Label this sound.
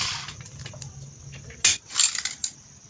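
drill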